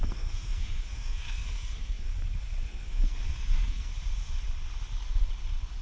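Wind buffeting the camera microphone while skiing downhill, a steady low rumble over the hiss of skis sliding on snow, with a few short clicks.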